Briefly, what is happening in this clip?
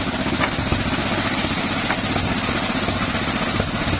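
Engine-driven homemade table circular saw running steadily, its blade ripping mahogany planks lengthwise over the constant drone of the engine that drives it.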